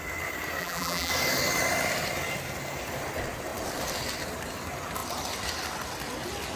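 Model Class 59 diesel locomotive running past on sectional track, its electric motor whining, loudest about a second in as it goes by. A long string of model freight wagons follows, rolling and clicking over the rail joints.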